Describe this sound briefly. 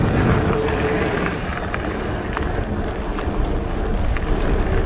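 Full-suspension Cube Stereo mountain bike rolling down a gravel trail: tyres crunching over the loose surface and the bike rattling, with wind noise on the microphone. An occasional knock comes as it hits bumps.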